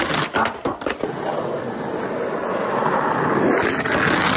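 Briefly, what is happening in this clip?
Skateboard on asphalt.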